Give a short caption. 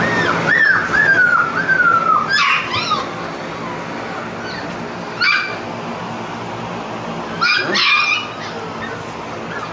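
American bully puppies whining and yelping.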